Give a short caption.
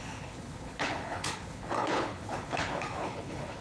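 A plastic action figure being handled: a handful of light clicks and knocks.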